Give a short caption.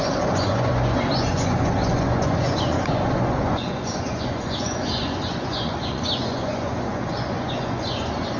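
Small birds chirping and twittering in quick, overlapping calls.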